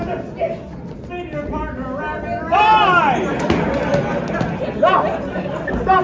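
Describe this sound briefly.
Voices yelling and chattering in a large hall beside a wrestling ring.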